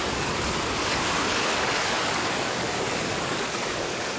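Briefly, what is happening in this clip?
Small waves breaking and washing up on a sandy beach, a steady rushing surf noise.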